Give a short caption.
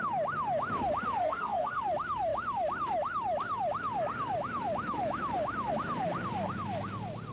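Police car siren on a fast yelp.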